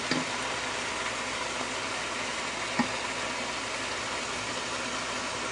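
Beef mince frying in oil in a hot pan, a steady sizzle, as yogurt is poured onto it. Two light knocks come about half a second and about two and a half seconds in.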